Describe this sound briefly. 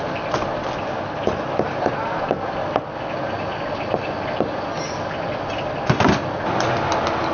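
Cleaver chopping spring onions on a plastic cutting board.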